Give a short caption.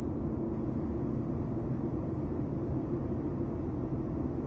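Steady cabin noise inside a Boeing 737 MAX 8 on approach: rushing airflow and the hum of its CFM LEAP-1B engines.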